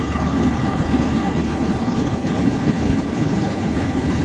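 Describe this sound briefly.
Steady low machinery rumble.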